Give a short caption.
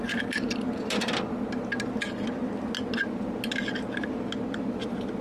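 Small sheet-metal knockout slugs from electrical boxes clicking and clinking as they are handled and set down on the steel door panel. The clicks are irregular and of varying loudness, over a steady low hum.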